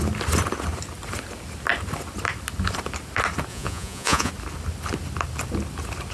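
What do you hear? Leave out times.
Soft crunching and crinkling as small things are crumbled and sprinkled by hand over a tray of slime, in irregular patches.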